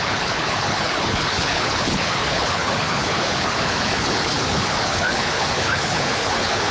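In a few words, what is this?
waterfall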